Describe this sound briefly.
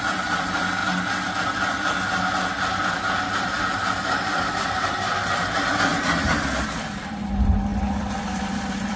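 Braun countertop blender's motor running at speed, blending cucumber, celery, lemon and water into juice.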